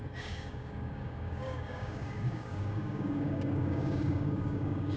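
A steady, low droning rumble with a few faint higher tones and a soft breath-like hiss about half a second in.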